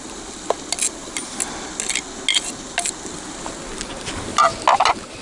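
A steel knife scraping and tapping against a terracotta bowl as chopped onions are pushed into a cast-iron pot, then a quick cluster of louder clinks of clay dishes about four and a half seconds in.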